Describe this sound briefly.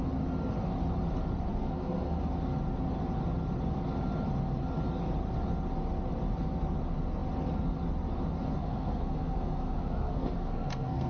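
Semi truck's diesel engine running steadily at low speed, heard from inside the day cab as the truck manoeuvres slowly in reverse. A continuous drone with a constant steady tone in it.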